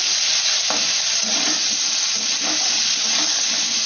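Crab pieces coated in salt and turmeric sizzling steadily as they fry in oil in a black kadai, with a metal spatula stirring them and scraping the pan now and then.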